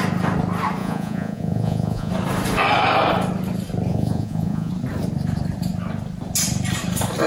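A cat purring, low and steady, with a louder noisy sound about two and a half seconds in and another near the end.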